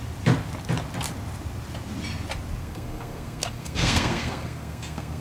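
Hands working artificial flowers into a wooden sleigh arrangement: a sharp knock about half a second in, a few light clicks, and a short rustle midway, over a steady low hum.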